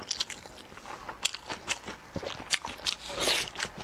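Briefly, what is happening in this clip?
Close-miked eating: biting and chewing meat and crisp lettuce leaves, with many irregular sharp wet clicks and crunches.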